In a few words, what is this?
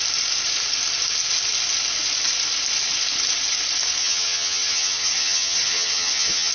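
frying food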